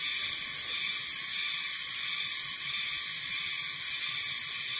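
Steady high-pitched insect chorus, an unbroken shrill hiss that holds the same level throughout.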